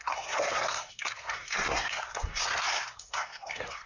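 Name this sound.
water splashing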